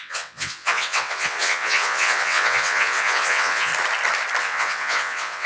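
Audience applauding: a few scattered claps that build within about a second into full applause, which then fades away near the end.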